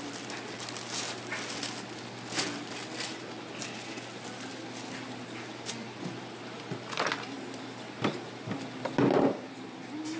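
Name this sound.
paper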